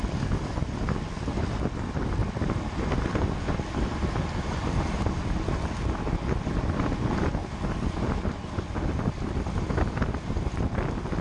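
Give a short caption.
Steady, loud wind noise buffeting a camera microphone, from riding a road bike at speed.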